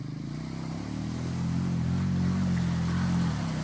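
Honda 350 ATV's single-cylinder engine revving as it drives into a deep mud puddle, its note climbing and getting louder over the first three seconds, then easing off slightly near the end, with water churning around it.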